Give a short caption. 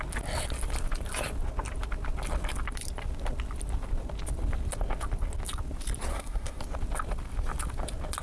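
Eating sounds sped up to double speed: a hand squishing and mixing rice with curry, and wet chewing and lip smacks, as a dense run of small clicks and crackles over a steady low hum.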